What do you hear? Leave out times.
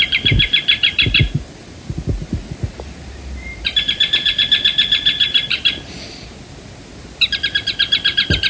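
Eurasian sparrowhawk calling.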